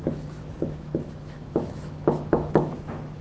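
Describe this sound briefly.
Marker pen writing on a whiteboard: a run of short, irregular squeaks and taps as the strokes are drawn, over a steady low hum.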